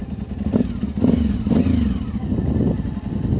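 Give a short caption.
Motorcycle engine running at idle.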